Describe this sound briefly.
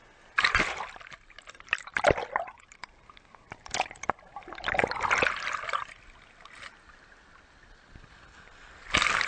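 Shallow ocean waves washing over a camera at the water's edge.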